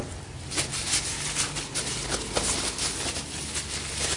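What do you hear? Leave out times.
Paper towel rustling and scrunching as potatoes are rubbed dry by hand on a metal baking sheet.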